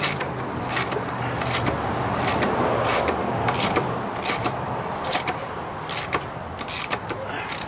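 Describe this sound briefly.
Hand socket ratchet clicking in short runs of a few clicks at a time as engine mounting bolts are turned down by hand.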